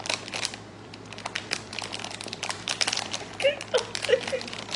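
Plastic snack wrapper crinkling as it is handled, with a few short squeaks about four seconds in.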